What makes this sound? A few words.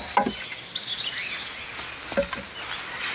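wooden sticks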